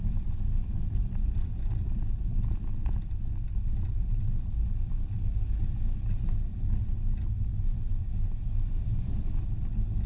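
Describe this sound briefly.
Renault Clio driving along a rough gravel and dirt road: a steady low rumble of tyres and engine.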